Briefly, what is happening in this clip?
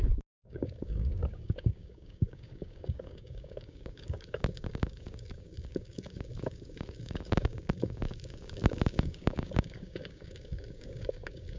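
Underwater sound picked up by a diving camera.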